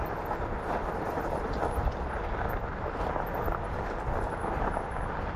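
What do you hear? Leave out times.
Steady rushing of wind on the microphone and tyre noise from a bicycle being ridden.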